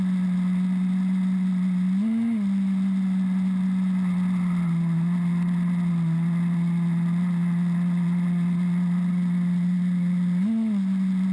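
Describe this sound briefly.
Two-stroke .18 nitro glow engine of an HSP Warhead 1/10 buggy running loud and close.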